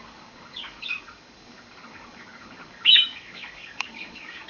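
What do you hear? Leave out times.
Pet budgerigars chirping and chattering in short, sharp calls at irregular intervals, a few of them louder.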